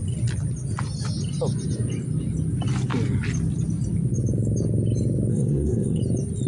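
Outdoor ambience: a steady high-pitched insect drone with faint scattered bird chirps over a low rumble that grows louder in the second half, and a couple of faint clicks.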